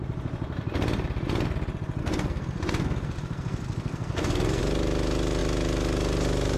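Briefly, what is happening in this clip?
Go-kart engine running hard, its pitch rising and falling over and over with the throttle.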